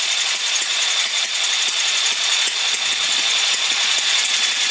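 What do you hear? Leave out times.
A power drill spins a Honda Z50's 49cc four-stroke single over by its flywheel nut.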